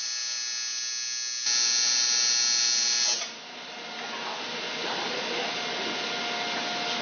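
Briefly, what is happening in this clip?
AC TIG arc buzzing steadily while welding an aluminium fitting into a radiator.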